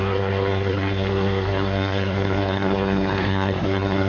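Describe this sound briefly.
Helicopter engine and rotor noise heard from aboard the helicopter, loud and steady.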